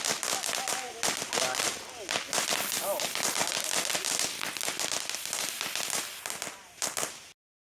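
Red Star firework fountain crackling: a fast, irregular run of sharp pops that thins out and grows fainter, then cuts off suddenly near the end.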